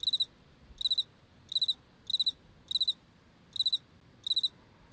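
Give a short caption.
A cricket chirping.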